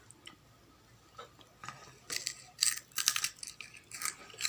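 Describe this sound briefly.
A toddler chewing crunchy Kurkure corn puff snacks, giving irregular, faint crunches and crackles.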